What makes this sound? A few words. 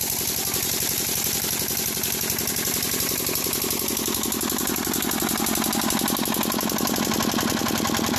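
diesel engine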